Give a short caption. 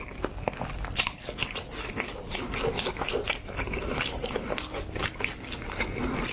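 Close-miked chewing of raw fish: a steady run of wet, sharp mouth clicks and smacks.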